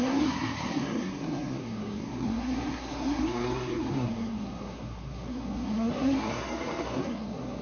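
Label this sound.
car engine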